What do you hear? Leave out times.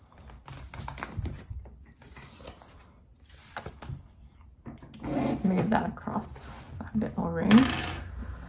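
Clear plastic binder sleeves rustling and crinkling as pages are turned and a banknote is slid into a vinyl envelope.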